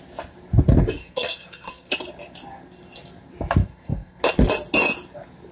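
Kitchenware clinking and knocking on the counter as pie crust dough is mixed by hand in a bowl: a dull thump about half a second in, scattered clinks, then a cluster of sharp knocks near the end.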